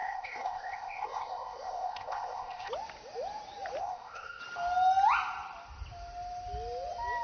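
Gibbons calling: a quick series of short hooting notes, about three a second, then from about four and a half seconds in, louder long whoops that climb steeply in pitch.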